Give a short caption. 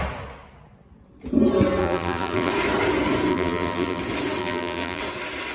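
Commercial toilet with a chrome flushometer valve being flushed: a sharp clack as the valve is pushed.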